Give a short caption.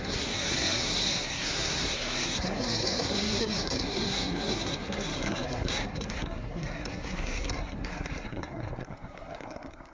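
Wind buffeting the microphone over the rumble of a Blokart land yacht rolling fast across a dry lakebed.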